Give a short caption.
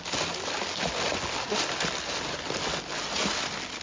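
Tissue paper and plastic bag wrapping crinkling and rustling as a shoe is lifted out of its box.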